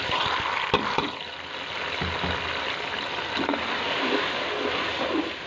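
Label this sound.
frying paste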